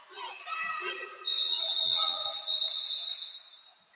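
Referee's whistle: one long, steady, high blast starting about one and a half seconds in and lasting over two seconds, the loudest sound here, stopping play. Before it there are shouts from players and spectators in the gym.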